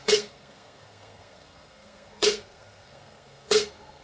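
Programmed drill-beat snare from FL Studio playing on its own: three sharp snare hits, the second about two seconds after the first and the third just over a second later.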